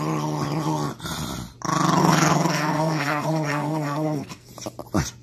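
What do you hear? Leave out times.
Small Chihuahua-type dog growling with teeth bared at a treat held out by hand.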